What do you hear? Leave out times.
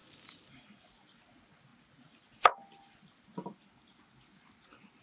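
Pumpkin slices sizzling as they fry in oil in a metal pan over a wood fire.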